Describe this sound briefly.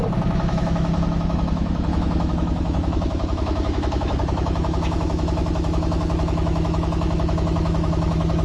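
The block machine's 15.2 kW diesel engine runs steadily, driving the hydraulic unit.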